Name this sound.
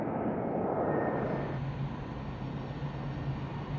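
jet engine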